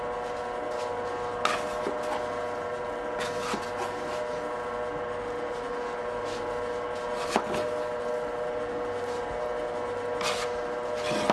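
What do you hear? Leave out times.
Dough being worked by hand in a wooden kneading trough: occasional knocks and rubs of hands and dough against the wood, over a steady pitched drone.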